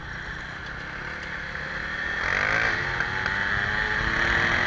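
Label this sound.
motorcycle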